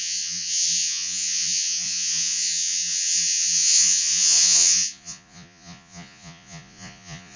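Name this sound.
steam locomotive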